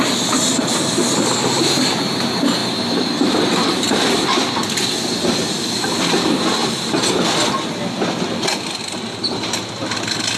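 SEPTA Kawasaki light rail trolley pulling out, its wheels clicking over rail joints and trackwork over a steady high whine, with a sharp knock about eight seconds in.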